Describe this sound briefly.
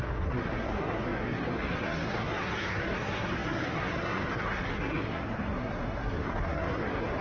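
Jet engines of a KLM Airbus A330-300, General Electric CF6 turbofans, running as the airliner departs.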